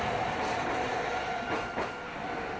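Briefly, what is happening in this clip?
Tokyo Sakura Tram (Toden Arakawa Line) streetcar running on its rails: a steady rumble with clicks over the rail joints and a steady whine.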